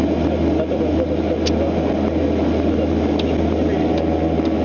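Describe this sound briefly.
Steady drone of the Let L 410 UVP-E20's twin GE H80-200 turboprop engines heard in the cockpit.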